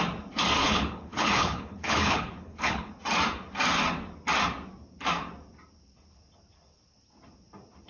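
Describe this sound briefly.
Roof work on corrugated metal roofing sheets.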